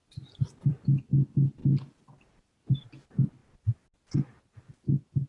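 Soft, dull taps of a paint-loaded sponge dabbing paint through a stencil onto a paper envelope on a table, in quick runs of about four a second with a short pause partway through.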